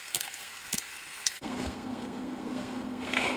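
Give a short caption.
Chef's knife slicing Chinese sausage on a wooden cutting board.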